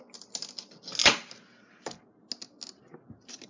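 Frozen plastic water bottle clicking and crackling as it is gripped and worked on, the stiff plastic and the ice inside cracking in sharp separate snaps, with one louder, deeper crack about a second in.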